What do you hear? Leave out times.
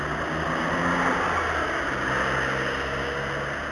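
Road traffic on a wet street.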